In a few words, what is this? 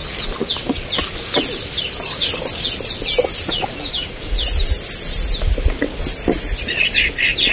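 birds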